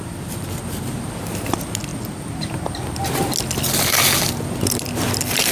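Dry leaf litter on the forest floor crunching and rustling, with scattered small clicks of twigs and a louder rustle about three and a half seconds in and again near the end.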